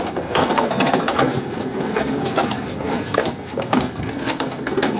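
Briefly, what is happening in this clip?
Wheeled office chair rolling fast over a hard floor: a steady rattling rumble from the casters, with frequent knocks and clicks as it bumps and turns.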